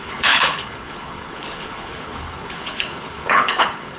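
A metal spoon clinking against a glass baking dish and ceramic bowls as fish is scooped out. There are a couple of sharp clinks about half a second in and a quick cluster of them about three and a half seconds in.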